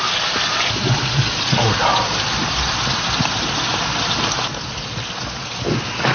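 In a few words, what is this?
water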